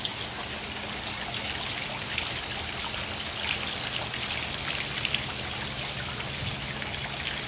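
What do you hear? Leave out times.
Steady rain falling on garden foliage: an even hiss scattered with many small, separate drop ticks.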